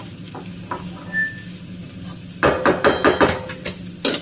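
A steel spoon stirring and scraping pohe in a steel kadhai. About two and a half seconds in comes a quick run of sharp, ringing metal clinks as the spoon knocks against steel, and one more clink near the end.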